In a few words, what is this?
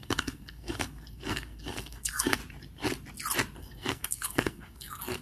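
ice chewing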